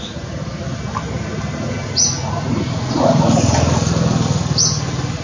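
A bird calling with a short, high chirp about every two and a half seconds, over a steady outdoor background. A low rumble swells and fades around the middle.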